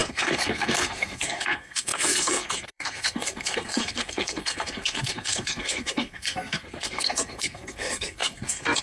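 Close-miked mouth sounds of two people eating boiled dumplings: chewing and lip smacking, with many quick, irregular wet clicks.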